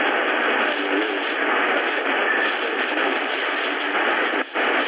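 Shortwave static and hiss from the Prunus J-150 BTS radio's speaker while it is tuned across the band. A few faint, brief fragments of a weak signal break through the noise.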